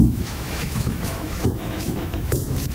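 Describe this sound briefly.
Knocking on a wooden door.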